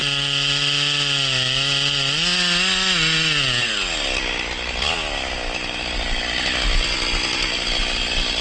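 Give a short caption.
Two-stroke chainsaw running at high revs while cutting into a large tree trunk.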